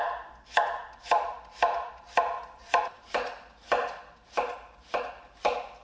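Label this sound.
knife chopping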